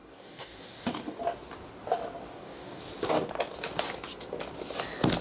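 Cardboard and moulded-pulp packaging being handled, with scattered light knocks and scrapes, then the rustle of the laptop's thick wax-paper-like wrapping in the second half.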